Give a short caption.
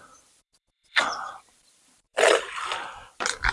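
Close crunching and rustling handling noises in separate bursts, with a couple of sharp clicks.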